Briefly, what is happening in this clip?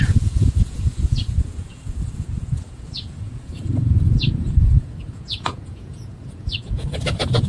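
Chickens and birds calling.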